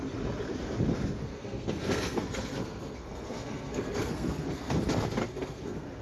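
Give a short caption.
A passenger train running along the rails, heard from a carriage window: a steady rumble.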